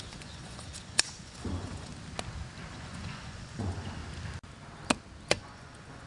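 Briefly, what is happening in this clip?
Wood campfire crackling with a few sharp pops, mixed with low knocks of dry sticks being laid on smoking embers.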